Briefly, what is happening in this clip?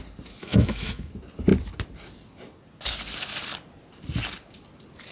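Handling of stationery: a string of sharp taps and clicks as a small metal sticker tin and a clear plastic case are picked up and set down, with longer stretches of paper rustling.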